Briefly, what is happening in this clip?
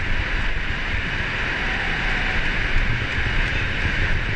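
Heavy rain pouring down: a loud, steady rushing hiss with a low rumble from drops striking the camera.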